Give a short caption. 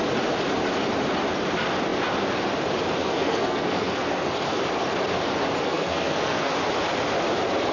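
Freight train of autorack cars rolling past, its steel wheels running on the rails in a steady, unbroken noise.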